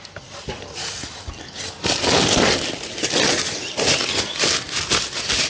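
Woven plastic weed fabric rustling and crinkling as it is pulled and smoothed over the soil by hand. It starts about one and a half seconds in and goes on in irregular crackly swishes.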